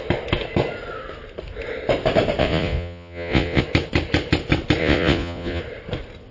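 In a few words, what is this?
paintball gun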